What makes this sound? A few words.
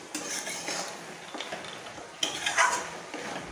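stirring pan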